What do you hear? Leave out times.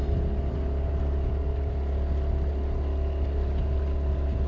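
Outboard motor running steadily at trolling speed.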